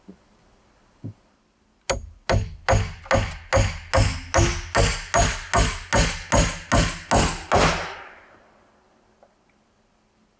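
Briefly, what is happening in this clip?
Hammer driving nails into a wooden wall frame.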